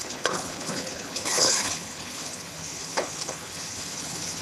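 Sliced onions sizzling in hot ghee in a metal pot, stirred with a metal spoon that clicks and scrapes against the pot a few times.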